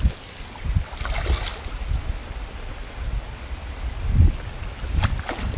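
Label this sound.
wind noise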